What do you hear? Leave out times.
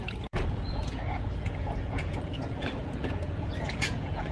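Water sloshing and splashing in a stainless steel bowl as hands rub and rinse okra pods, in a string of small irregular splashes. Faint bird calls sound behind it.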